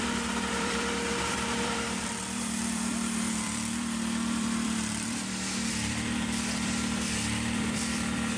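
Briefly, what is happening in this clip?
Excavator engine running steadily while it works a rail-sleeper attachment.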